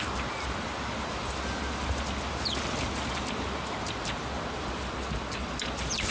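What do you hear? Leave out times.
House sparrows on a plastic wheelie-bin lid: scattered short chirps mixed with light taps of feet and beaks on the plastic.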